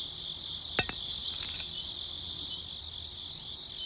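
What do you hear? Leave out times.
A tractor engine running steadily.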